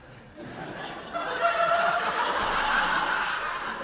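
Audience laughing in the hall, swelling about a second in and easing off near the end.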